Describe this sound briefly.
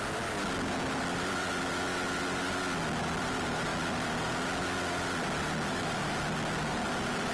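An off-road vehicle's engine runs under changing throttle.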